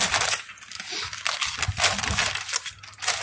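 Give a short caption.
Clear plastic bag crinkling and rustling in short irregular spells as a notebook is packed back into it.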